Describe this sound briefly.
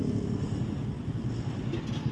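Roadside traffic noise: a steady din of passing vehicles, including motorbikes.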